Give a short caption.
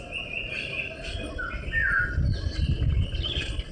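Small birds chirping and singing, in short repeated trills and quick rising notes.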